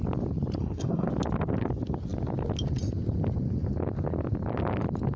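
Metal spoons clinking lightly and irregularly against plates and a cooking pot during a meal, over a steady low rumble of wind on the microphone.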